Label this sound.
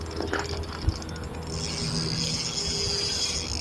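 fishing reel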